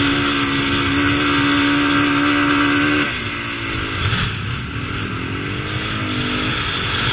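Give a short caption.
KTM 450cc motocross bike's single-cylinder four-stroke engine running hard through soft sand, rising and falling with the throttle.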